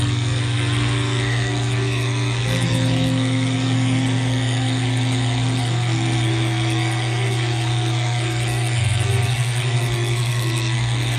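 Cordless Heiniger pet clipper with a 30 blade running with a steady electric hum as it trims the hair between a dog's paw pads.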